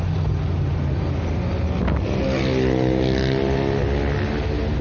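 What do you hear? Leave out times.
Vehicle engine running under way.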